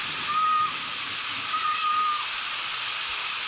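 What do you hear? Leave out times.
Steady hiss of an artificial waterfall pouring and splashing onto a water slide's start platform.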